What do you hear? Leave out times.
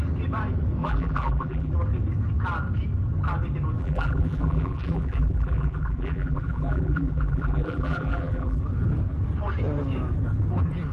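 Speech: a person talking without pause over a loud, steady low rumble.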